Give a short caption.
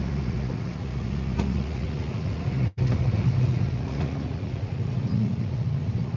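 Steady low rumble of engine and road noise heard from inside a car's cabin in city traffic.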